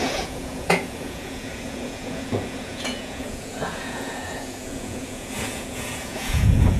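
Gas stove burner hissing steadily under a steel saucepan of chai heating up, with a few sharp clicks, the clearest about a second in. A low rumble rises near the end.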